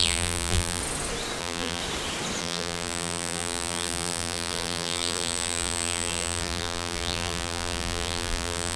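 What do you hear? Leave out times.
Summer countryside ambience.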